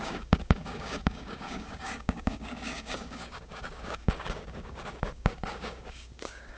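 Pen writing on paper on a clipboard, close to the microphone: a continuous soft scratching broken by scattered sharp taps and clicks.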